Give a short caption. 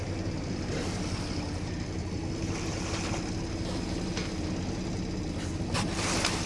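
A boat's engine running steadily with a low, even hum while the boat moves through the water.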